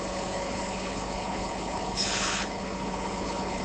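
Steady hum of a running machine, with a short hiss about two seconds in.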